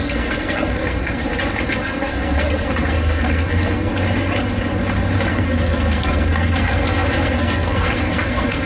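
Harbour ambience: a steady low rumble that grows louder in the middle, over a faint even hiss with scattered light clicks.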